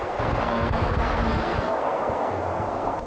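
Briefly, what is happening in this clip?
Outdoor wind, with gusts rumbling against the microphone.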